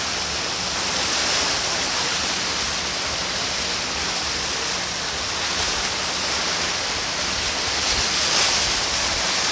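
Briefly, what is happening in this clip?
Sea waves washing against shore rocks, with wind rumbling on the microphone.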